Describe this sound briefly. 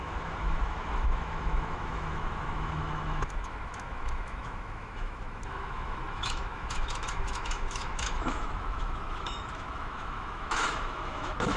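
Wind buffeting a body-worn action camera high on a billboard, under scattered clicks and taps from hands working the billboard's vinyl face and metal frame.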